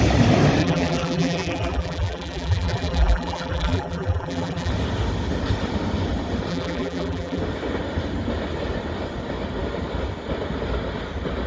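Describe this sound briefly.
Freight train of covered grain hopper wagons rolling past on the track, wheels rumbling and clattering over the rails.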